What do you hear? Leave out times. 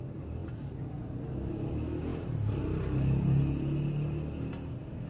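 Chops and onions sizzling on a large flat iron griddle, with steel spatulas clinking and scraping on the metal a few times.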